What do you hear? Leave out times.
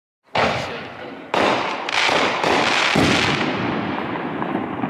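Fox Fireworks Koto Festival 24-shot consumer fireworks cake firing: sharp launch and burst reports follow one another, each trailing off into a fading hiss.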